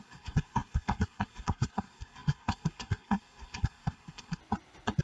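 Computer keyboard keys clicking repeatedly and irregularly, a few presses a second, as Ctrl+Z is pressed over and over to undo.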